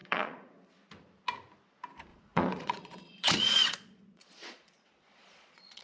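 Milwaukee Fuel cordless impact wrench run in a series of short bursts, spinning the 9/16-inch bolts out of the back of a GM power steering pump. The longest and loudest burst comes a little past the middle.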